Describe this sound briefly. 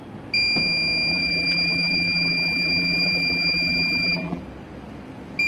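NEMA 34 stepper motor running in repeated bursts as it is started and stopped from its controls: a steady high-pitched whine over a low hum.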